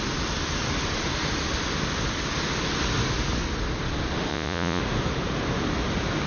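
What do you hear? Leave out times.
Steady rush of sea surf breaking on rocks, mixed with wind.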